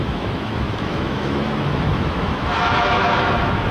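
Steady street traffic noise. Near three seconds in it swells, with a steady pitched tone lasting under a second.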